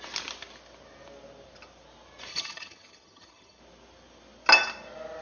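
A metal spoon clinking and scraping against a bowl a few times, about every two seconds, as spoonfuls of tapioca starch are scooped and tipped into beaten eggs. The sharpest clink comes near the end and rings briefly.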